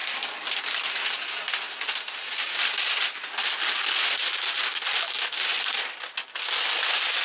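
Masking paper crinkling and crumpling as it is handled and pulled off a freshly sprayed model airplane wing, with masking tape peeling away. The crackle is busiest near the end.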